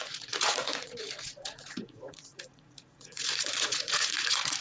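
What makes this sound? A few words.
foil wrapper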